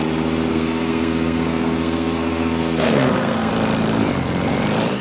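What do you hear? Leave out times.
Greenworks 120-volt 13-amp electric snow blower running as it clears snow. The motor's whine sags in pitch and climbs back several times as the auger bites into the snow and recovers.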